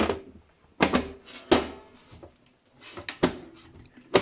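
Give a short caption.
Side cover of a Dell OptiPlex 790 desktop case being slid onto the chassis and closed.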